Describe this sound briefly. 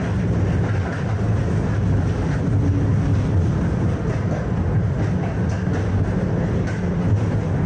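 Inside a 1985 KTM-5M3 (71-605) tram in motion: steady rolling noise of steel wheels on the rails with a continuous low hum from the running gear, heard from within the passenger cabin.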